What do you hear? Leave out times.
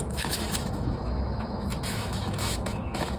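Paper and masking tape being handled: scattered soft rustles, taps and crinkles of folded paper.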